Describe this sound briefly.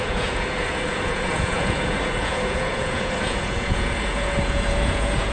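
Passenger coaches of a departing train rolling slowly past.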